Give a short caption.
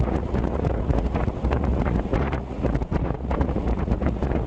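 Wind buffeting the camera microphone on a ferry's open deck: a loud, gusty rumble with constant crackling pops.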